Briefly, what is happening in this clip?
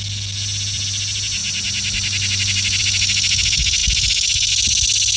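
Cicada calling up close: a loud, high, buzzing drone that swells to a peak, eases off.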